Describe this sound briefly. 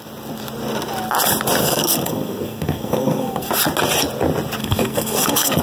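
Foil Pokémon booster-pack wrapper crinkling and cards being slid out and handled, in scattered crackly rustles.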